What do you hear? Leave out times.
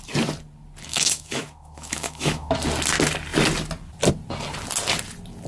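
Floam slime, clear slime packed with tiny polystyrene foam beads, being pressed and poked by fingers: irregular crunching and crackling of the beads.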